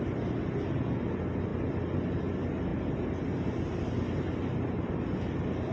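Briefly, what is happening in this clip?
Ship's engines and machinery running, a steady low drone with a constant hum.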